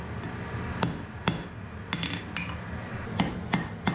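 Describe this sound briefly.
Hand hammer striking a red-hot wrought iron axe head on a steel anvil.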